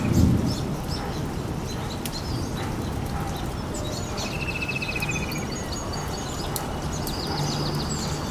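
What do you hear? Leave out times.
Birds chirping and trilling over a steady hiss.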